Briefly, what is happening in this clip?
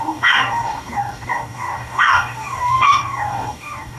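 Several Chihuahua puppies yipping and whining as they play: a run of high, squeaky whimpers with about five sharper yips among them.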